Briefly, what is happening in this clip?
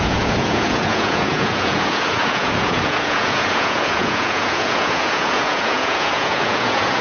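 Steady rushing of a waterfall pouring down an artificial rock face.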